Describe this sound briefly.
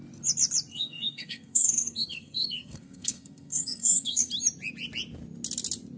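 Brown-chested jungle flycatcher singing in rapid bursts of high chirps and trills in canary-like phrases, one short phrase after another.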